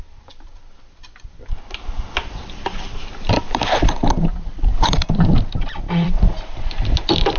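Irregular scraping, rustling, clicks and knocks of hands-on work at a tractor cab's post, with a cordless drill driving self-tapping screws to fasten wiring conduit. Faint for about the first two seconds, then much louder.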